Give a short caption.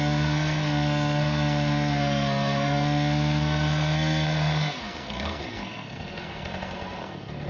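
Stihl MS460 Magnum two-stroke chainsaw with a 27-inch bar running at full throttle as it cuts through a log, its pitch dipping briefly several times as the chain takes load.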